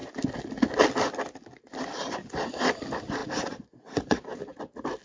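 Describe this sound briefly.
A cardboard shipping box being opened by hand: irregular scraping, tearing and rustling of cardboard and packing.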